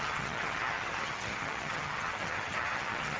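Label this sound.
audience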